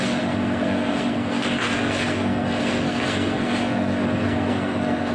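Steady machine hum with a few low, even tones, with a brief rustle about two seconds in.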